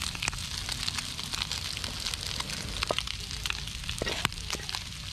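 Octopus and spider-shell sisig sizzling on a hot sizzling plate: a steady crackle scattered with many small sharp pops.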